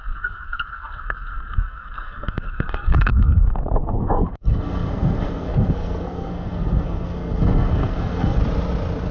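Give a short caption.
Muffled underwater sound from a camera held in a shallow stony river: low rumble with scattered sharp clicks and a faint steady whine.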